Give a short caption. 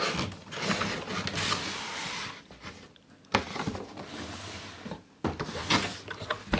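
Hands handling and opening a cardboard box: scattered knocks, taps and scrapes on the cardboard.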